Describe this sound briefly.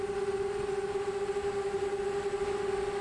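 The brushless motors and 5045 bull-nose props of a 250-size FPV quadcopter whine in flight, heard from on board over a low rush of wind.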